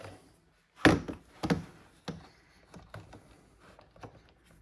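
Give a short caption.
A handful of knocks and thuds as a plywood board and a Festool DF 700 Domino joiner are handled and set in place on a wooden workbench.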